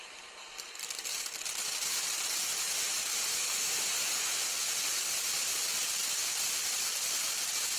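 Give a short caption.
Ground fountain firework spraying sparks with a loud, steady hiss.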